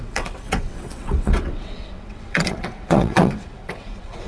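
Latch clicks as the rear glass hatch of a Ford pickup's canopy is unlocked and swung up, then two loud metal clunks about three seconds in as the tailgate is dropped open, and a lighter knock near the end.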